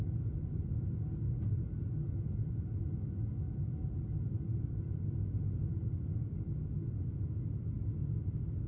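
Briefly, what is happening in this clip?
Boeing 747-8's GEnx jet engines spooling up for takeoff.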